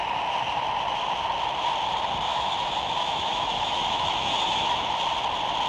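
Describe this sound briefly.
Wind blowing steadily, a continuous rushing with a hollow, whistle-like tone whose pitch drifts slowly up and down.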